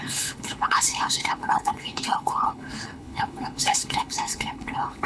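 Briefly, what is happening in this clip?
Close-miked mouth sounds of chewing.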